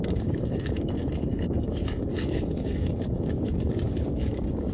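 Paper mailer envelope being torn and rustled open, in scattered crackles, over a steady low rumble.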